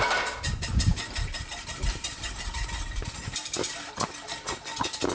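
A small motor running steadily with a rough, fast rattle and grinding throughout, with a few louder knocks in the second half.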